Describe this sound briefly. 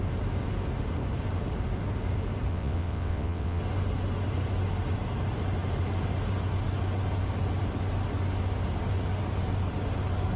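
Seaplane engine running with a steady, loud low drone.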